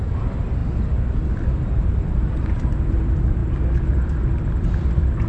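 Steady low rumble of wind and road noise from riding a scooter along a city street, with a faint steady hum joining about halfway through.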